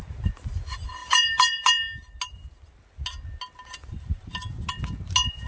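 Metal air-cleaner cup of a tractor clinking and ringing as it is handled and knocked against the filter housing. A quick run of three loud clinks comes about a second in, then lighter scattered clinks.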